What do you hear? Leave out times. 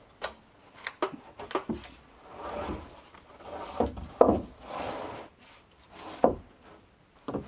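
Hammering on a log-pole shed roof frame.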